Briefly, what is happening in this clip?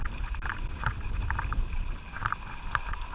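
Wind buffeting the microphone over the rumble of tyres rolling fast on a gravel road.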